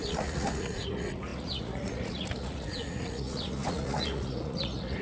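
Swan bathing in shallow water: a few sharp splashes and wing flaps, the loudest a little under half a second in and again about three and a half seconds in. Over it a small bird calls a steady string of short, high, falling chirps.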